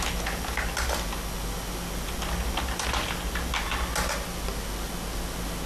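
Typing on a computer keyboard: sharp key clicks in two quick spells, the second ending about two-thirds of the way through.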